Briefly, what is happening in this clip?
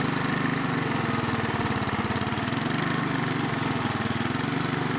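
1977 Mountfield Minor M4 lawn mower's Briggs & Stratton 3 HP single-cylinder four-stroke engine running, its speed rising and falling as the throttle is worked by hand at the carburettor. It is the first run after four years standing, with the autochoke carburettor not yet overhauled.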